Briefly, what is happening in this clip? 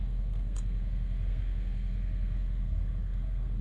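Mercedes-Benz W166 M-Class/GLE engine idling, a steady low rumble.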